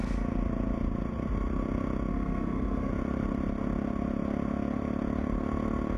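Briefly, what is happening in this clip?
KTM RC motorcycle running at a steady pace under road and wind noise.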